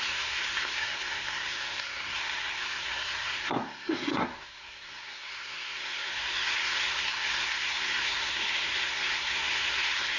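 Chicken thigh pieces sizzling in hot olive oil in a frying pan, stirred with a wooden spoon. Two sharp knocks come about three and a half to four and a half seconds in, after which the sizzle dips and then builds back up louder.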